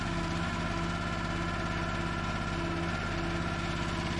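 Chinese mini excavator's small spark-ignition gasoline engine idling steadily just after a key start, with an even pulsing beat.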